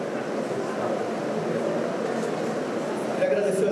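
Audience chatter in a large hall: many voices talking at once in a steady murmur, with one voice standing out near the end.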